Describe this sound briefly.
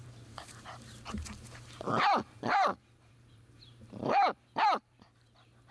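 Basset hound puppies yipping.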